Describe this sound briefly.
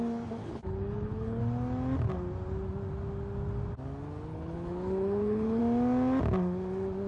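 Porsche 911 GT3 (992) naturally aspirated 4.0-litre six-cylinder boxer engine being driven hard. The revs climb and drop again and again through gear changes.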